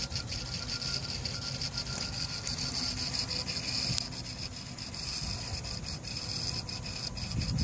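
Aerosol tyre-sealant can hissing steadily as it pushes propellant and foam sealant through its hose into a flat tyre, with a low rumbling that grows near the end.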